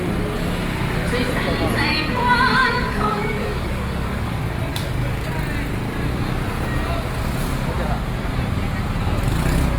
Zhongzheng St., 羅東鎮仁和里 - traditional market
Walking through the traditional market, Traffic Sound
Sony PCM D50+ Soundman OKM II
Luodong Township, Yilan County, Taiwan, 1 July 2014, 10:37